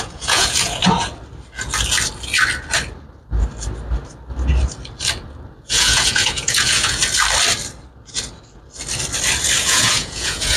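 Clinging plastic wrap crinkling and rustling in irregular bursts as it is pulled and peeled off the ends of refrigerant line-set tubing.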